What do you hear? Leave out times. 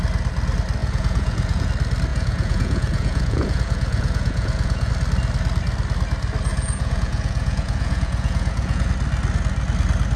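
Harley-Davidson Ultra Limited's Milwaukee-Eight 114 V-twin engine idling steadily.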